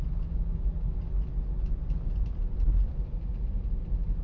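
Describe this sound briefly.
Cabin noise of a jet airliner rolling on the ground after landing: a steady low rumble from the engines and the wheels on the pavement, with a few light knocks.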